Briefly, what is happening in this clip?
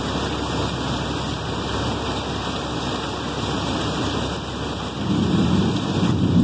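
Rain pouring steadily, with thunder rumbling.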